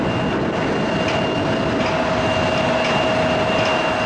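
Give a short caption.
McDonnell Douglas MD-11F freighter's three jet engines running at taxi power as it lines up for takeoff: a steady rushing hum with two held whining tones, one middling and one high.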